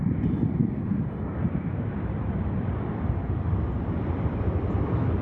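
Steady, low rumbling roar of an Airbus A320-232's twin IAE V2500 jet engines as the airliner rolls away down the runway on its take-off run.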